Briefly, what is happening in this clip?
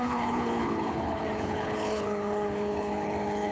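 Winged dirt-track sprint car engine running at a steady pace on the oval.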